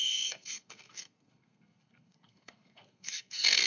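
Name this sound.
impact driver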